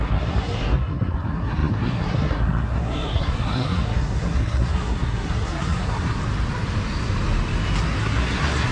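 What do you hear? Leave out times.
Outdoor street traffic ambience: a steady low rumble of passing vehicles.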